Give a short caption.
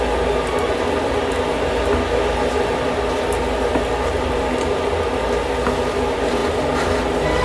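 Steady sizzling with a few scattered faint crackles: a red-hot steel ball searing boiled eggs.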